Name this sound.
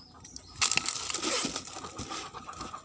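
plastic bag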